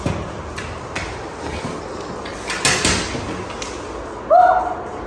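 A few light taps against a glass door and a brief rustle about two and a half seconds in, then a short, high, bending squeak from a baby monkey about four seconds in, the loudest sound here.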